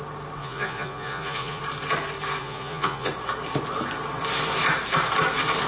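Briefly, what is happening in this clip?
Jackets rustling with a few soft pats and taps as two men embrace, heard through a television speaker.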